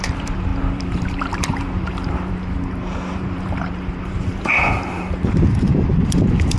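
Wind buffeting the microphone over a steady low hum. The hum stops about five seconds in, and louder wind rumble takes over.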